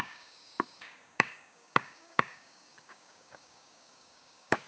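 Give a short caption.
Blade chopping wood.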